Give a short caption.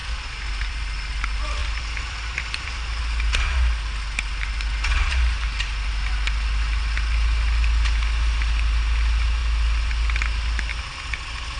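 Go-kart engines idling and running slowly, heard through a wet onboard camera microphone. There is a heavy low rumble throughout.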